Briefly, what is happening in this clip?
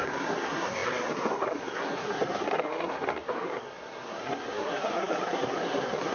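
Steady rushing rumble of wind and rough, storm-whipped river water.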